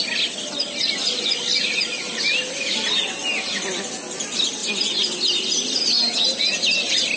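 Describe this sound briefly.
Wild birds chirping and calling, many short overlapping calls throughout, over a thin steady high-pitched tone.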